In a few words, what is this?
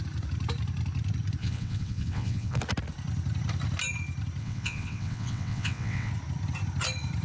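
engine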